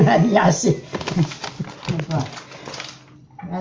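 Speech in a small room, with a few faint clicks from handling mixed in.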